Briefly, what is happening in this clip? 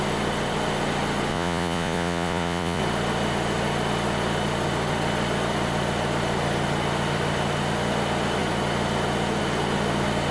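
2020 Volvo XC40's turbocharged four-cylinder engine idling steadily, with a faint steady high tone above it.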